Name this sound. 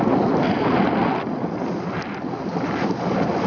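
wind noise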